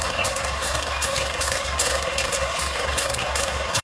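Old film projector running: a steady rhythmic low clatter with film crackle and a hum, and a short faint high beep once a second, as for a countdown leader. It cuts off suddenly at the end.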